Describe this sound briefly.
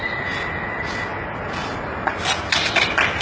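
A long wooden branch dragged and knocked along asphalt as a small dog carries it in its mouth.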